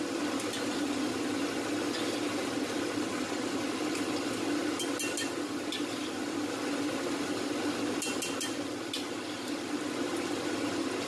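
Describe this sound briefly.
Oil sizzling steadily in a wok as fried sliced chillies are lifted out. A metal spatula clinks against the wok and a stainless bowl in about seven short bursts.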